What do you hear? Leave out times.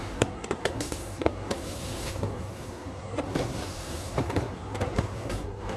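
Robotic packaging-line machinery running: a steady low hum under an even hiss, with scattered sharp clicks and clatter.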